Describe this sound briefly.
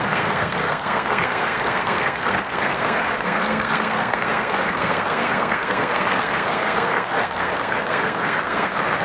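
An audience applauding: a steady, continuous round of clapping that holds at an even level throughout.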